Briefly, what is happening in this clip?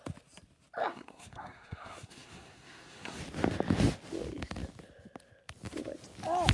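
A phone being handled and rubbed against fabric and fingers.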